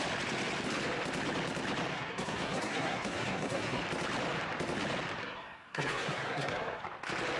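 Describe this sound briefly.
Sustained automatic rifle fire in close combat, many shots overlapping into a near-continuous crackle.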